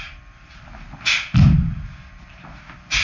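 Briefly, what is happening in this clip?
Taekwondo pattern techniques: a short, sharp rush with each movement.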